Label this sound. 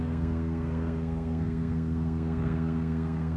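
engine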